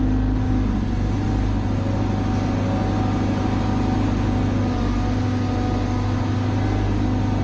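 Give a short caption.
Broderson IC-35 carry deck crane engine, just started, running steadily.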